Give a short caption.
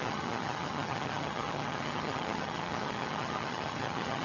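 Steady outdoor night ambience: a constant low hum with a thin, high, steady whine above it, and no distinct events.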